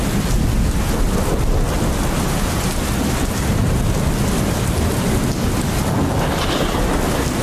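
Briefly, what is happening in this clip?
Heavy rain pouring down steadily.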